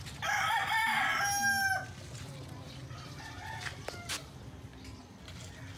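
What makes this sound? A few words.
rooster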